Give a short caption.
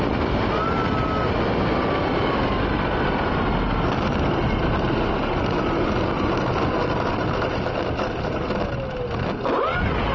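Onboard sound of a radio-controlled model airplane in flight: wind rushing over the camera and the motor's whine, its pitch gliding up and down with the throttle.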